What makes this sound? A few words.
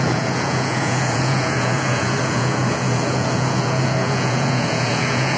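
aircraft engine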